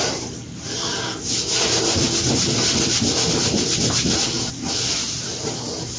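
Towel rubbing wet hair dry: a faint, irregular scrubbing that starts about one and a half seconds in and dies down after about three seconds.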